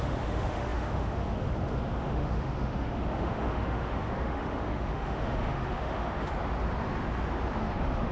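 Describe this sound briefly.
Downtown street traffic heard from a moving bicycle: a steady wash of engines and tyres.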